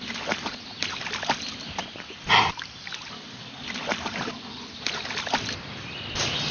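Water splashing in a run of separate splashes, the loudest about two and a half seconds in, then a steadier louder rush of water near the end.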